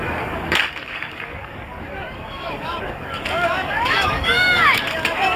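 A single sharp crack about half a second in, the starter's pistol firing to start a hurdles race, followed by spectators shouting and cheering, growing louder toward the end.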